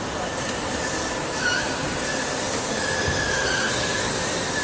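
Waste-sorting line running: its conveyors and machinery make a steady, loud noise, with high squeals that come and go.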